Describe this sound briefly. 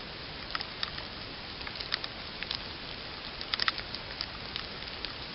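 Trail camera's steady hiss with scattered faint clicks and crackles.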